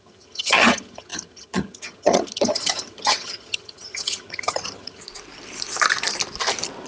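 Scissors snipping and handling small pieces of paper: a quiet run of short, crisp snips and rustles, the loudest about half a second in.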